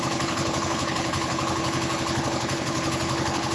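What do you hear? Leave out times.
Platinum 7.5 hp single-cylinder diesel engine running steadily at an even speed, with a fast, regular diesel clatter.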